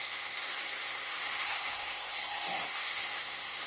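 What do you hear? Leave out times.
Three small stainless-steel electric masala grinders running together, grinding dried red chilli and turmeric: a loud, steady high-pitched whirring rush of motors and blades.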